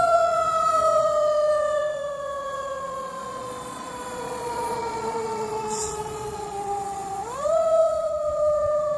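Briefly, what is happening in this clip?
Federal Q mechanical siren on a fire pumper.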